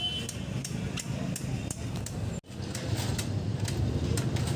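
Light metallic tapping, about two to three sharp taps a second, over a low steady workshop hum. The sound cuts out for an instant a little past halfway.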